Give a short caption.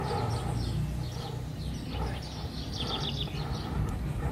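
Birds chirping in quick runs of short high notes over a steady low rumble.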